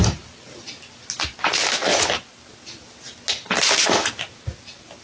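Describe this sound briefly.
Pages of a ring binder being turned over by hand, rustling in four short bursts.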